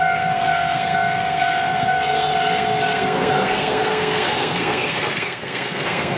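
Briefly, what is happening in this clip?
Freight train of container flat wagons rolling past at close range.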